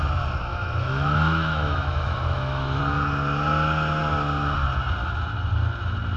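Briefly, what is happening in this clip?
Snowmobile engine heard from the rider's seat while riding through snow. Its pitch rises and falls again and again as the throttle is opened and eased off, over a steady higher whine.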